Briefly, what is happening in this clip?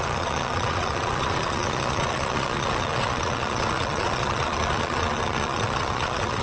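Volvo 9500 coach's diesel engine idling steadily, heard close up at the open rear engine bay, with an even clatter and hum that never changes speed.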